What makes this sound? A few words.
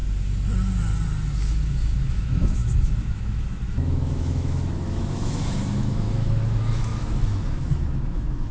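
car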